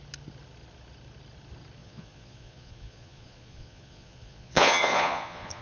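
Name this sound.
pistol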